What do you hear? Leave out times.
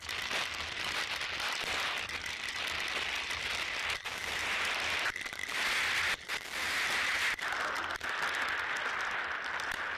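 Steady rain pattering, a dense crackling hiss with a low rumble underneath.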